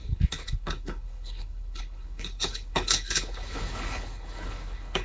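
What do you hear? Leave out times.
Metal clicks and knocks from a CKF milling attachment on a Schaublin 70 lathe as its handles and clamps are worked by hand: about a dozen sharp taps and clacks spread unevenly.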